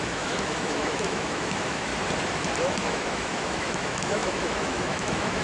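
Steady rain falling, an even hiss throughout, with faint distant voices and a few sharp clicks.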